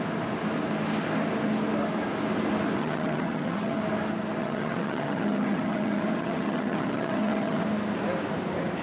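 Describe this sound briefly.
Inclined elevator car climbing its sloped track toward the upper station, a steady mechanical running hum that grows slightly louder as the car nears.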